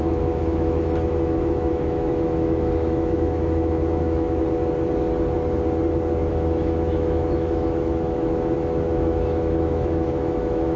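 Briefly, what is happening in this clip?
Boeing 737-800 cabin noise in the climb, heard from a window seat beside the wing: the CFM56-7B turbofans' steady rush with an even hum of several fixed tones.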